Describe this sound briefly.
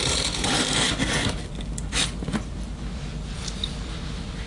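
A knife blade slitting open the tape along the top of a cardboard box.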